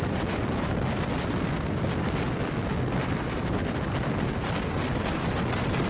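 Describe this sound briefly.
Passenger train running at speed on the track, a steady rumble and rush of wheels on rail, with wind buffeting the microphone held at an open window or door.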